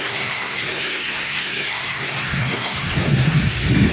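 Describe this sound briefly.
Steady hiss of rain falling on a wet, puddled rooftop floor and plant pots during a hailstorm, with faint scattered ticks.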